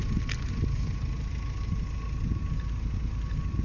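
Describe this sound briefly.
Car engine and tyre rumbling low and steady over water-bead balls and a crushed plastic tub. A few sharp clicks break through.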